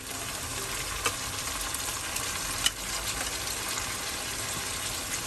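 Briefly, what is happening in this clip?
Raw chicken pieces sizzling as they fry in hot oil with sautéed garlic and onion in a wok, with a few sharp knocks as pieces drop in and the spatula strikes the pan.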